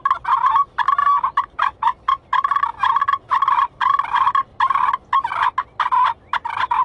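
Maple-bodied friction turkey call with aluminum and acrylic striking surfaces, worked with strikers in a fast, unbroken run of short, scratchy notes imitating fighting turkeys.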